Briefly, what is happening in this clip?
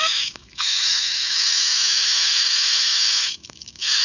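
Water spraying from a garden hose spray nozzle, a steady hiss that stops and starts.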